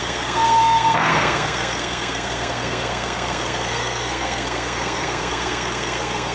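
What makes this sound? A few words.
vehicle engine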